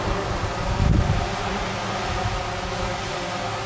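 DJI Phantom 3 quadcopter's propellers and motors whirring steadily in flight, a buzz of several steady tones, with a low thump about a second in.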